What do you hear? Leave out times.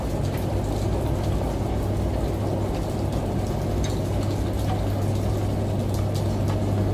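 Front-loading washing machine in its wash cycle: the drum turns and the wet laundry sloshes and tumbles in the water, over a steady low motor hum.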